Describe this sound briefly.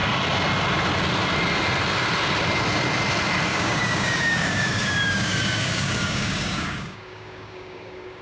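Boeing 767 jet engines growing louder as the big twin-jet comes in along the runway, a steady high whine over the rush that drops in pitch as it goes past.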